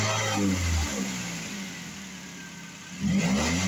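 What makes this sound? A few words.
car engine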